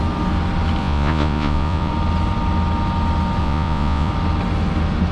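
Takeuchi TB160C midi excavator's diesel engine running steadily, with a steady whine above the low rumble. Two sharp clicks come about a second in.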